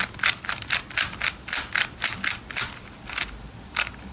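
Plastic Rubik's Cube layers clicking as they are turned by hand, about three or four sharp snaps a second, thinning to a couple of sparse clicks in the last second and a half. The same two turns are repeated over and over: left face counterclockwise, top face clockwise.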